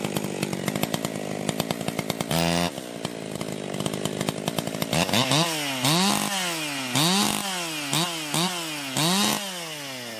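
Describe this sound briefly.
Husqvarna 272 two-stroke chainsaw starting warm with no choke at half throttle and running steadily at fast idle.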